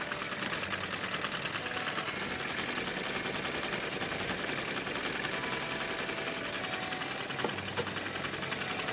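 Small Yamaha 2 hp two-stroke outboard motor running steadily with a fast, even buzz. Two short knocks sound near the end.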